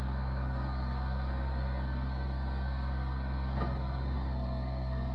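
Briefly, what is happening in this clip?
Kubota compact tractor's diesel engine running steadily.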